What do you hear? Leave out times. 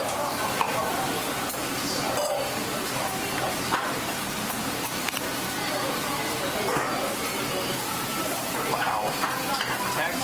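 Okonomiyaki sizzling on a hot teppan griddle. Irregular scrapes and clinks come from a sauce brush, sauce pot and metal utensils working over the griddle.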